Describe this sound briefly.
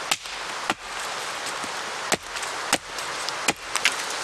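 Axe chopping wood.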